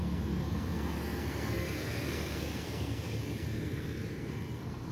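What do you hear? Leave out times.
Diesel engines of a Class 158 diesel multiple unit running steadily.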